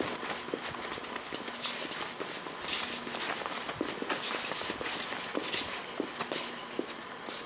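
Footsteps on a concrete floor with irregular clicks, knocks and rustling.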